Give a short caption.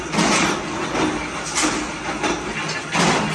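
Scrap steel compressor shell halves clanking against one another as they are sorted by hand.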